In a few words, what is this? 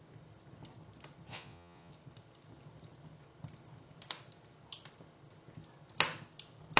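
wood fire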